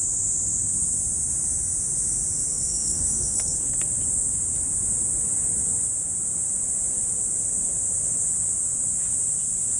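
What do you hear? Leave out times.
A chorus of insects shrilling steadily in one continuous high-pitched drone, over a low rumble of background noise, with a couple of faint clicks.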